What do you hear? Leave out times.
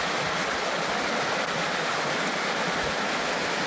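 A mountain creek rushing steadily, a constant even noise of flowing water.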